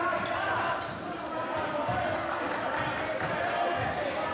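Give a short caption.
Gymnasium crowd voices and a basketball bouncing on a hardwood court, with the ball's knocks echoing in the hall.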